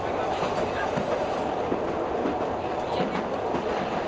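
Metre-gauge diesel railcar running through a tunnel, heard from inside the cab: a loud, steady rumble of wheels on rails and engine, with a few faint clicks as the wheels cross rail joints.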